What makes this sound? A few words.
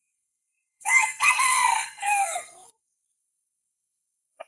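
junglefowl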